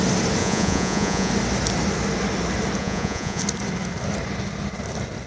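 Road traffic from a vehicle passing on the adjacent road, a steady rush of tyre and engine noise that slowly fades away.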